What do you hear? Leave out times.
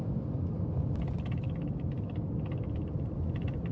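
Road noise inside a moving car: a steady low rumble of tyres and engine.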